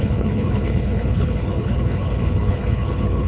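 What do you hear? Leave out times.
Fendt tractor running steadily under load, heard from inside the cab while it tows a ring roller across a field, with a thin steady whine above the engine drone.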